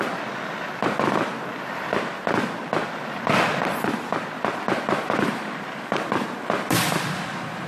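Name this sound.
fireworks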